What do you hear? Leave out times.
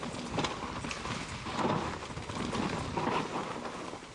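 Mountain bike riding a dirt trail: tyres rolling and bumping over rough ground, with a steady run of irregular knocks and rattles from the bike.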